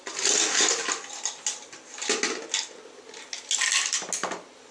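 Ice cubes clinking as they are dropped into a cocktail glass, in four separate clattering bursts about a second and a half apart.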